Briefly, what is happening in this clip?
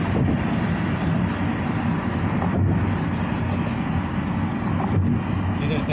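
Steady road and wind noise of a car driving at highway speed, heard from inside the car.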